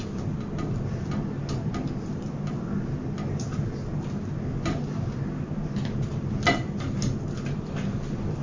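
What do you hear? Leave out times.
Hand grating on a metal box grater standing on a plate: irregular light clicks and scrapes as food is rubbed down the blades.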